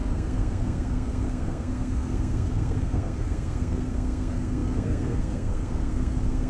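Cabin noise of a San Francisco Muni Metro light-rail car (Siemens S200 type) riding in the subway tunnel: a steady low rumble with a steady hum held underneath.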